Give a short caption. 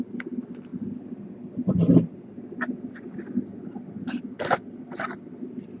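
Trading cards and thin plastic card sleeves being handled on a desk: scattered light clicks, scrapes and rustles.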